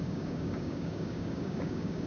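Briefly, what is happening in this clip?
Steady running noise of a Downtown Line MRT train in a tunnel, heard from inside the carriage: a loud, even low rumble of wheels and motors, with a faint high whine coming and going a few times.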